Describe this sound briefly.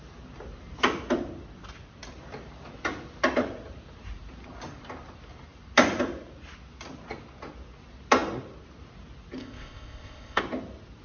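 1922 Mack AB engine being turned over slowly by hand crank.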